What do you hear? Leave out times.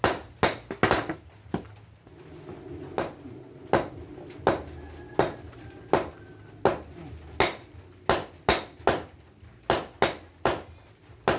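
Hand-forging red-hot excavator breaker chisel steel on an anvil.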